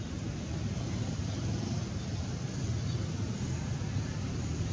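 Wind buffeting the camera microphone: a steady, uneven low rumble.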